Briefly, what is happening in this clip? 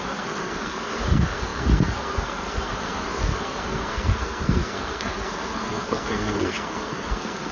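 Honey bees humming steadily over an open hive.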